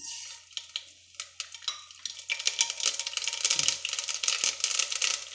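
Mustard seeds sizzling and popping in hot oil in a pressure cooker. The crackle starts sparse and turns into a dense, rapid popping about two seconds in.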